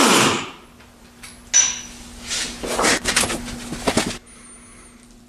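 Pneumatic impact wrench running in a short loud burst that falls in pitch as it winds down, spinning a loosened CV axle bolt out of the hub. Then a sharp click about one and a half seconds in, followed by a series of lighter knocks and clicks.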